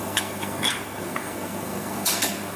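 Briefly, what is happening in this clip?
Irregular sharp metallic clinks and knocks of tools and torque converter parts being handled, over a steady machine hum.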